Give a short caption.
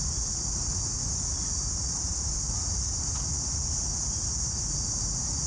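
Steady, high-pitched chorus of cicadas in the trees, unbroken throughout, with a low rumble underneath.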